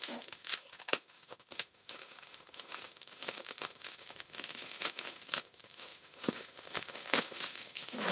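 Plastic shrink wrap crinkling and tearing as it is pulled off a Blu-ray case by hand, in irregular crackles.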